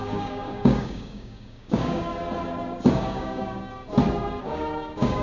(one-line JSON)
{"title": "Hahndorf Town Band, Hahndorf, South Australia - Hahndorf Marching Band", "date": "2009-05-09 06:37:00", "description": "Battle of the bands in Hahndorf today. I missed the first band to march through but was just in time to catch the home town band. Unfortunately there was only the two bands this year.\nHahndorf lost to Mitcham Town Band by just one point in both the marching and stage judging. Maybe next year.....\nRode NT4 direct into a Sound Devices 702 CF Recorder\nRecorded at 11:30am on 9 May 2009", "latitude": "-35.03", "longitude": "138.81", "altitude": "334", "timezone": "Europe/Berlin"}